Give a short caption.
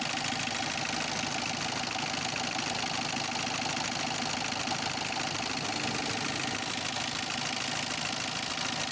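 Old diesel engine idling steadily, with a knocking noise from inside the engine.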